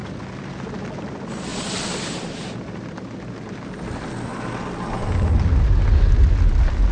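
A short hissing whoosh about one and a half seconds in, then a deep rumble that swells up about two-thirds of the way through and keeps building: an ominous horror-film rumble answering the call to the spirits.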